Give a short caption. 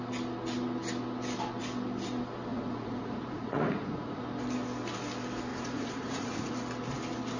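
Kitchen handling sounds at a cutting board.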